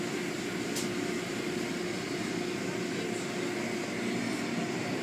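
Car wash equipment running steadily: a continuous noisy hum with a low steady tone in it.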